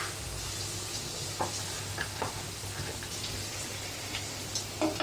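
Batter-coated potato chops deep-frying in mustard oil in a kadai: a steady hiss of sizzling oil. A few sharp metal clinks cut in, once or twice around one and a half seconds in and a quick cluster near the end.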